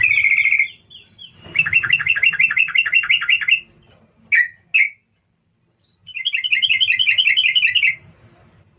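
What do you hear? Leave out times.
Yellow-vented bulbul (trucukan) singing.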